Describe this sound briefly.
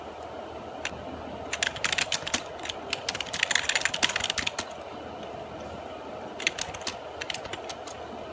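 Typing on a laptop keyboard.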